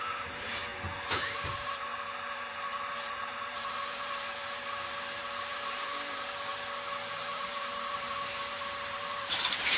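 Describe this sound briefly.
CNC vertical mill's spindle running an end mill through a part clamped in a vise: a steady machining whine with several high tones.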